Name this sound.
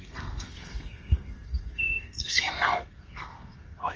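bird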